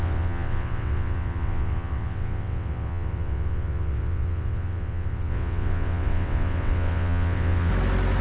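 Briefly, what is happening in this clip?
Tractor engine running steadily with a PTO-driven rear snowblower turning, heard close up, as the tractor makes a pass clearing a snowy road.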